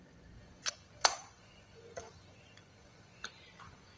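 A few faint, sharp taps spread across a few seconds, the loudest a little over a second in, over quiet room tone.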